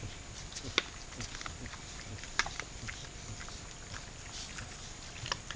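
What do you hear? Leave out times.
Peccaries foraging in leaf litter.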